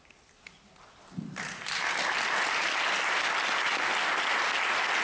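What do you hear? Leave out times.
Audience applauding.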